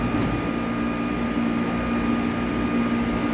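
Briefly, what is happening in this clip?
Electric subway train at a station platform.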